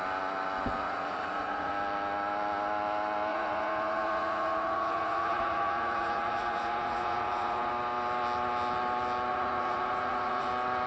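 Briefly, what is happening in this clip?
Small two-stroke moped engine run at full throttle, its buzzing note climbing slowly as speed builds.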